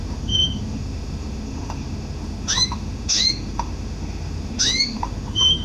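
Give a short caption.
A caged finch calling: about a dozen short, sharp calls at irregular intervals, some sweeping quickly down in pitch, others brief level chirps, with faint small ticks in between.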